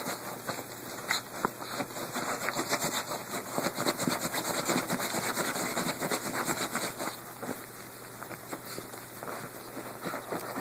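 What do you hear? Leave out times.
Miniature pinscher digging at sheets and a pillow with its front paws.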